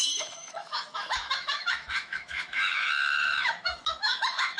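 High-pitched cackling laughter in quick, repeated short bursts, with one longer held note about two and a half seconds in.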